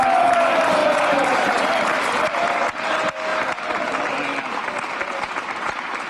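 Members of Parliament applauding, with a few voices calling out over the clapping in the first seconds. The applause is loudest at the start and eases off slightly.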